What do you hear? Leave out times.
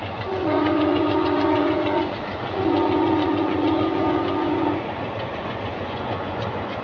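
Passenger train running on the rails with a steady rumble and clatter.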